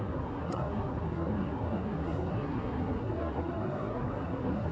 Soundscapes > Urban
St Nazaire-Industrial Bulk Port nice bips faraway
industrie, harbour, Saint-Nazaire, crane, field-recording, port, bulk, boat, work, dock, ambiance, engine, unload, docks, industrial, bip, seagulls, ship